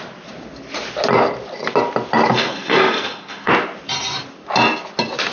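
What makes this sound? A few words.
cookware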